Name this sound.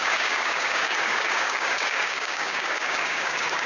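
applause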